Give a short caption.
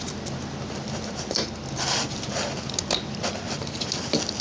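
Hand work on the transmission's output speed sensor: scraping, rubbing and scattered clicks of metal and plastic.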